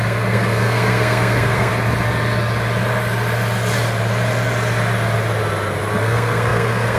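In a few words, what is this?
feller buncher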